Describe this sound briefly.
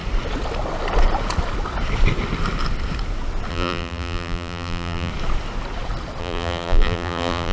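Shallow river water sloshing and swirling around a wader, with a handful of sharp knocks scattered through it.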